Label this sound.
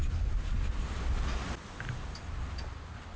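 wind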